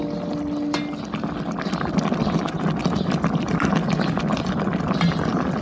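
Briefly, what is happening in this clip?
Tomato-sauce fish stew simmering in a stainless steel pot.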